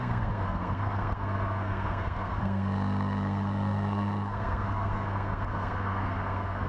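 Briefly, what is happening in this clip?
Exhaust note of a remapped MG ZR 2.0 TD's four-cylinder turbo diesel, heard at the tailpipe of its decat pipe and Scorpion exhaust while the car is driven, over road and wind noise. The engine drones at fairly steady revs that creep slowly upward.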